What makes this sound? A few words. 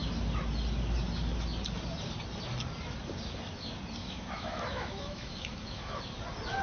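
chicken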